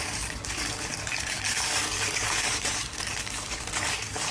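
Thin plastic wrapping crinkling in short, irregular rustles as a small toy piece is handled and unwrapped by hand.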